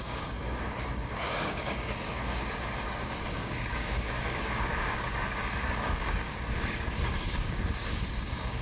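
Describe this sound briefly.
Brazing torch flame hissing steadily as it heats a copper suction-line joint at an AC condenser's service valve, with gusty wind buffeting the microphone.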